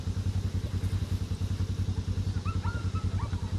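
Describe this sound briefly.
A small engine idling with a steady low, fast pulse.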